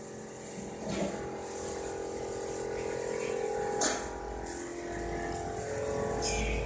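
Electric arc welder crackling and hissing on a steel beam over a steady machine hum, with a few sharp metal knocks. A low engine rumble builds over the last two seconds.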